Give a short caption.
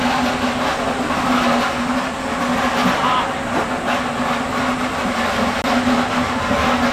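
A vehicle running steadily: a constant low hum over a rumbling noise.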